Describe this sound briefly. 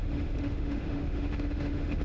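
Honda CBR600RR inline-four engine running at high revs under way, heard from a camera on the bike behind its windscreen, with a steady rush of wind and road noise.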